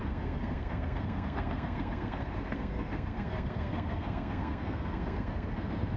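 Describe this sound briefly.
Freight train's open-top gondola cars rolling past close by: a loud, steady noise of steel wheels running on the rails, with a clickety-clack over the track.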